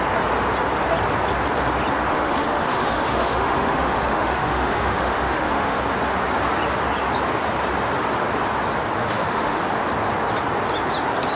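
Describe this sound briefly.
A steady outdoor rushing noise, with faint short high bird chirps scattered throughout.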